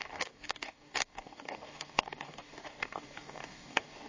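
Small 7 mm ratchet clicking in irregular short strokes as it backs out a screw holding a plastic kick plate.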